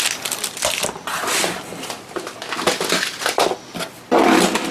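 Plastic packaging crinkling and rustling as craft supplies are handled, with small clicks and knocks, and a louder rustle about four seconds in as hands rummage in a cardboard box.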